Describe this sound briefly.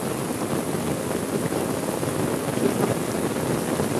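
Heavy rain falling in a steady, even downpour.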